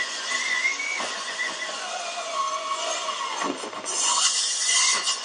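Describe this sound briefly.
Milwaukee M18 Fuel cordless metal-cutting circular saw with a 42-tooth blade cutting through 3/8-inch steel plate. The blade whines, its pitch sagging and recovering as it is fed into the cut.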